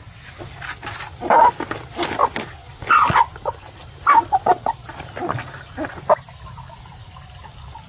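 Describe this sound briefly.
Insects chirring steadily and high-pitched.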